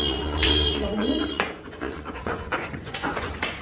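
German Shepherd panting while tugging on a braided rope toy, with a run of irregular scuffs and clicks from the struggle in the second half.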